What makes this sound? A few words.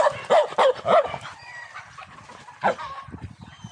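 dog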